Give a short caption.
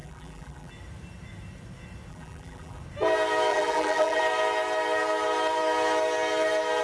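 Locomotive air horn sounding four blasts.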